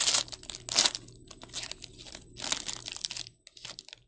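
Foil trading-card pack being torn open and crinkled by hand, in a run of sharp crackling bursts, the loudest about a second in.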